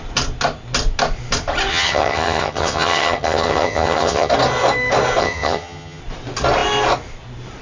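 Silhouette Cameo 4 cutting machine running a test cut through vinyl: a quick series of clicks, then the carriage and roller motors whirring for a few seconds as the blade traces the shapes, and one shorter whir near the end.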